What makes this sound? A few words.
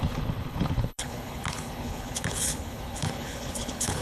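basketball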